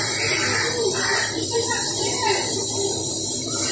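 Steady hiss of a lit gas stove burner heating a kadhai, with faint voices in the background.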